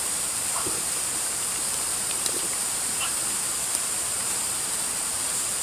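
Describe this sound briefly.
Steady high-pitched hiss of the surroundings by a forest stream.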